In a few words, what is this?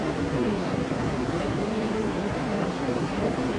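cat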